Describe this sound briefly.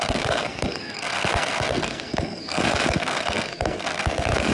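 Fireworks display: many sharp bangs from bursting aerial shells in quick, irregular succession, with swells of crackling between them.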